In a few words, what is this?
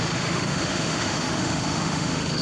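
ambience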